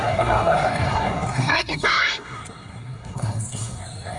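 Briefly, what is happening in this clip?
Basketball game sounds in a gymnasium: a ball bouncing on the hardwood court amid indistinct shouting voices, echoing in the large hall.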